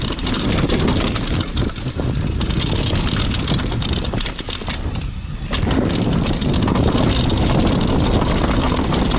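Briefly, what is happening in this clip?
Mountain bike descending a bike-park trail: wind rushing over the microphone and tyres and frame rattling over dirt.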